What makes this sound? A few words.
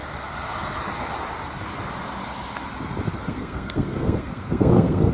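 wind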